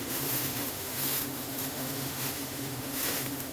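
A mass of giant honeybees buzzing as a steady low hum, with short hissing rustles over it every second or so as the bees are brushed off the comb.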